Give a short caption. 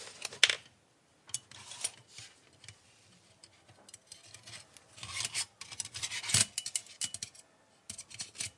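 Light metallic clicks, taps and scrapes of a folding metal camp stove's panels and wire mesh grate being handled and fitted together by hand.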